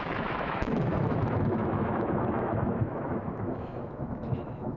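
Thunder: a loud rumble that starts suddenly with a sharp crack under a second in, stays loudest for about three seconds, then slowly fades.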